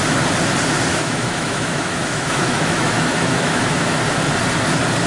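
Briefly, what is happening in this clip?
Chana dal pakoda dough deep-frying in hot oil in a wok: a steady sizzle.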